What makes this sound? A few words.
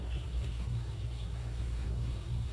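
boiling pot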